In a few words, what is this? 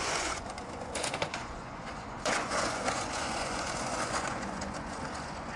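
skateboard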